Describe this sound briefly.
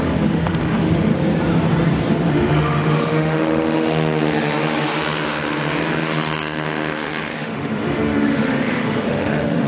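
Racing motorcycle engines at high revs, their pitch climbing and dropping again and again as the bikes accelerate, shift and pass.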